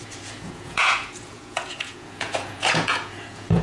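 A fixed-blade knife being drawn from its Kydex sheath: a sharp click about a second in as the sheath's retention lets go, then a few lighter clicks and short scrapes of the blade and sheath, and a dull thump near the end as the knife is set down on the table.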